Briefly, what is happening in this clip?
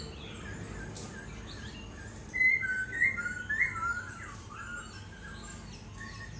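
Caged laughingthrush singing in bursts of loud, varied whistled phrases with short pauses between.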